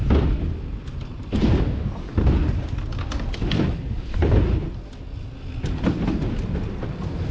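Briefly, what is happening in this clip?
Mountain bike riding the ramps of an indoor bike hall: a series of dull, irregular thumps from the tyres and bike hitting the wooden ramps and landings, over a steady low rumble.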